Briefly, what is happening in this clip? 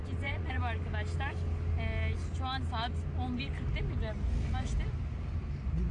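Steady low rumble of a car in motion, engine and road noise heard from inside the cabin.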